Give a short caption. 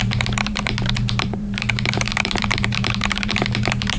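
Typing on a Noir Gear Timeless82 mechanical keyboard with lubed Akko V3 Cream Yellow Pro linear switches, PBT keycaps and a polycarbonate plate with foam dampening: a dense run of keystroke clacks.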